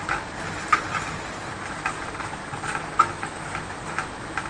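Paneer cubes being mixed by hand in a wet spice marinade in a steel bowl: soft, irregular squelches and light taps against the metal, several a second.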